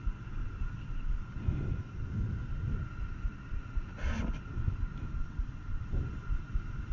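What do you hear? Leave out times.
Low fluttering rumble of wind buffeting the microphone of a body-worn action camera, under a faint steady high tone.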